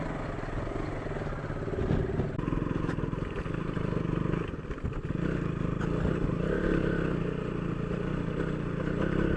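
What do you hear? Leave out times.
Motorcycle engine running while riding a rough gravel track, with clatter and a few sharp knocks from the bumps.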